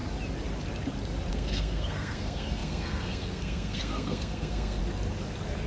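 Outdoor ambience: a steady low rumble with birds calling in short chirps, one every half second to a second.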